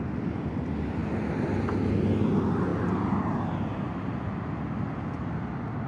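Road traffic noise, a steady rush that swells as a vehicle passes about two and a half seconds in and then eases off.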